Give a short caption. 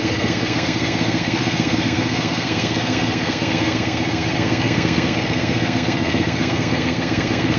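Band sawmill running steadily as its blade cuts a slab lengthwise off a pine log, an even machine hum with no break.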